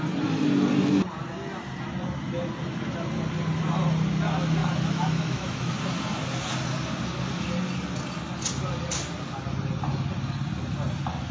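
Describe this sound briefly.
Steady background of motor traffic with indistinct voices: a low engine drone under a general street-noise wash.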